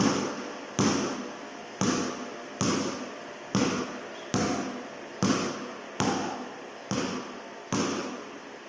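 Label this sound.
basketball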